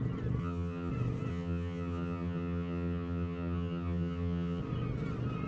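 A flock of waterbirds calling, with many short overlapping calls going on all the time, over a steady low hum.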